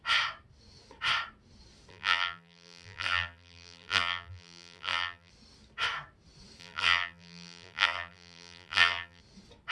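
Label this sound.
breathing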